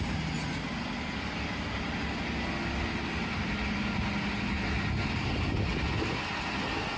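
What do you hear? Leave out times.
Double-deck electric train standing at the platform with a steady hum from its equipment.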